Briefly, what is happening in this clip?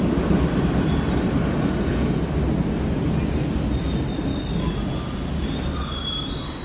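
MBTA Red Line subway train pulling into an underground station and braking to a stop: steady running noise of wheels on rail.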